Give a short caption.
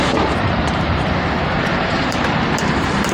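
Bricklaying trowels tapping and clinking on bricks and a metal mortar pan.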